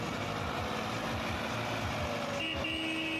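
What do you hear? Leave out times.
Sonalika DI 35 tractor's diesel engine pulling hard under the weight of a fully loaded trolley.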